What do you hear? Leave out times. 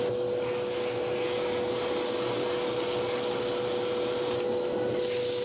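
Wet/dry shop vacuum running steadily, a motor whine over the rush of air, as its hose sucks rusty debris and gunk out of a car's rotted cowl and frame area.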